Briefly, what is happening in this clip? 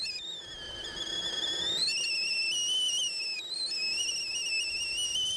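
Stainless steel stovetop kettle whistling at the boil.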